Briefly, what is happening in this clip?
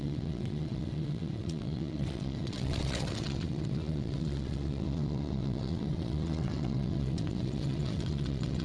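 Boeing 777-300ER cabin noise on landing: a steady low rumble of airflow and engines.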